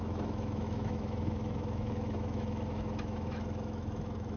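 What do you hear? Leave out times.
Steady engine drone of an electrofishing boat running along, with a few light knocks over the top.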